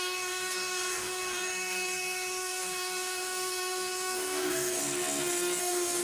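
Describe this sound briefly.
Dremel rotary tool spinning a reinforced cutting wheel on a locking hub with a steady high-pitched whine.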